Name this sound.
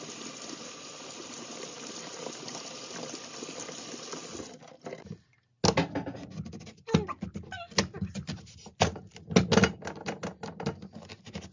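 squash cutting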